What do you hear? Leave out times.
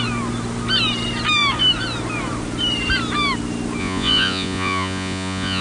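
A flock of birds calling: many short chirping calls overlapping all the way through, over a faint steady low hum.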